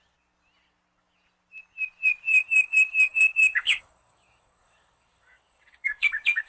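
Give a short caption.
A small songbird singing in five short phrases of rapid repeated notes, the fourth a fast run of about ten even notes; faint chirping over a low hum comes first.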